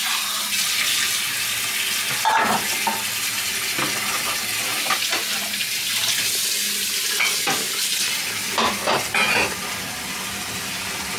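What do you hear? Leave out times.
Washing up by hand at a sink: a steady hiss of running tap water.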